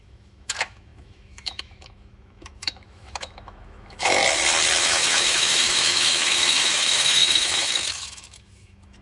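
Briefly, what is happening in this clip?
A cordless power tool spinning a long extension with a 5 mm Allen bit, undoing the turbo inlet bolts.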